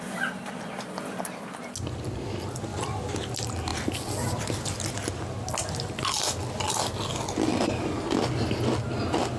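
A person biting and chewing a crisp fried samosa, the pastry crunching and crackling, with a run of loud crunches a little past the middle.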